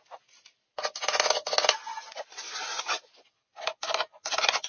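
Hand saw cutting wood in fast rasping strokes, in bursts with short pauses between them.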